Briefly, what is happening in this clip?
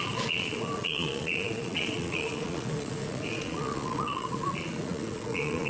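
Birds chirping.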